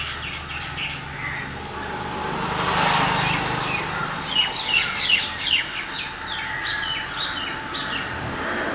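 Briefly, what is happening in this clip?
Birds chirping and calling repeatedly in short notes.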